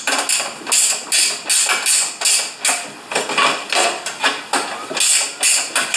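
Ratcheting wrench turning a 10 mm cover bolt on a snow thrower's housing: a run of quick metallic clicks, about three a second, unevenly spaced, as the handle is swung back and forth.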